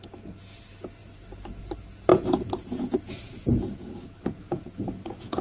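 A small speaker driver being pried and worked loose from a JBL Charge 3's plastic housing, with irregular clicks, knocks and scraping of plastic. The loudest knocks come a little over two seconds in and again near the middle.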